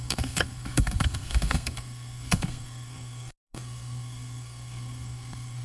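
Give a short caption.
Typing on a computer keyboard.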